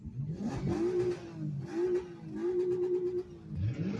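Car engine revved about four times, pitch climbing, holding and dropping back each time, the third rev held for about a second; the car runs a modified exhaust.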